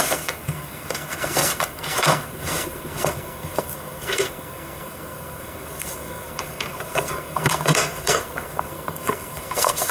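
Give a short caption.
Plastic parts of a roll sushi maker handled and fitted together: irregular clicks and knocks of the plastic rollers and frame, with a few stretches of rustling from the thin plastic film.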